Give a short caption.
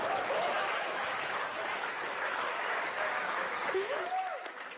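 Audience applauding, with scattered voices in the crowd.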